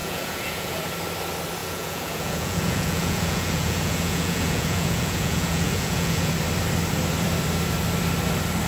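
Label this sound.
fire truck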